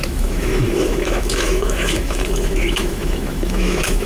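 Close-miked chewing of a Nutella-filled croissant: irregular, quick crackles and wet clicks of flaky pastry and spread in the mouth.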